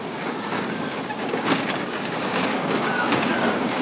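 A spinning amusement ride running with riders aboard: a steady rumble broken by a few sharp knocks, the loudest one near the end, and faint high squeaks.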